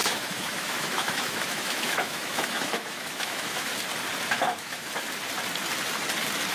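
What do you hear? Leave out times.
Hailstorm: a dense, steady hiss of falling hail and rain, studded with many sharp ticks of hailstones striking the ground.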